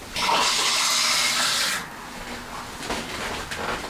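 Water running from a kitchen tap for about a second and a half, then stopping.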